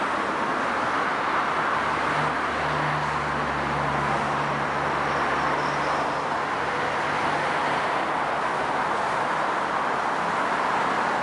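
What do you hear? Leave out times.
Steady road traffic noise.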